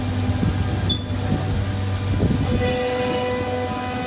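Holztek D2400-CNC lock and hinge boring machine running: steady machine noise with a held whine, growing rougher in the middle as it works the panel.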